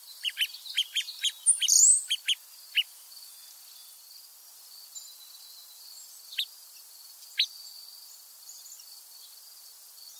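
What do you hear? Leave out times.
Small songbirds calling with many short, sharp chip notes at irregular intervals, over a steady faint high hiss.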